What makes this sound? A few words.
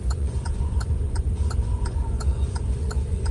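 turn signal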